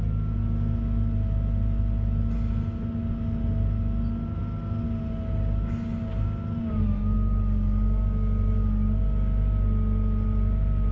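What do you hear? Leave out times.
Volvo EWR150E wheeled excavator working.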